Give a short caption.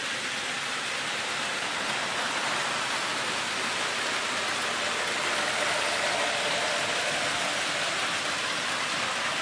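Several battery-powered Plarail toy trains running together on blue plastic track: the steady, dense mechanical noise of their small motors, gears and wheels.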